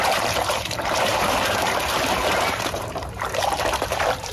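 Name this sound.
water sloshing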